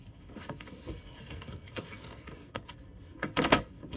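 Cardboard packaging being handled: a corrugated cardboard insert sliding and scraping out of a plastic-windowed figure box, with small clicks and rustles. A louder quick run of scraping clicks comes about three and a half seconds in.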